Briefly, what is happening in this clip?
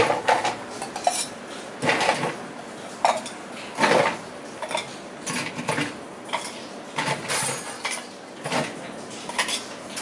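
Ice cubes clinking and metal shaker tins knocking as ice is scooped into a tin.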